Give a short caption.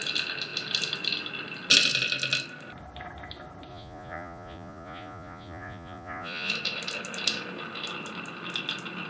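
Small balls rolling and clattering down a wooden marble-run track with a wavy carved groove, a rapid run of clicks as they knock against the wood and each other.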